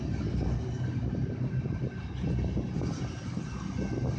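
Freight cars carrying shipping containers rolling past on steel rails: a steady low rumble of wheels on track with frequent irregular clanks and clicks.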